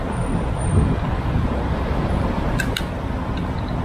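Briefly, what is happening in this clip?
Steady wind rush and road noise picked up by a bicycle-mounted action camera while riding.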